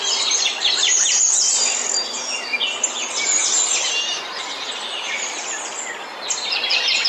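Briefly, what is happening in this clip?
Small songbirds chirping and trilling in repeated bouts of rapid, high notes, over a faint steady hiss.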